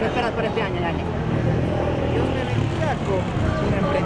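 People talking over the steady low rumble of street traffic and a stopped car's engine running.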